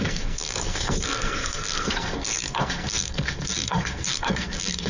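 Ratchet wrench and truck air-brake slack adjuster clicking as the adjuster's square nut is turned to back off the brake: a run of sharp, irregular clicks.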